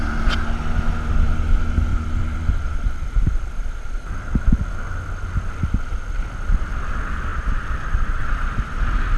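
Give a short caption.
Honda 15 hp four-stroke outboard motor running at speed on a passing boat over a heavy low rumble.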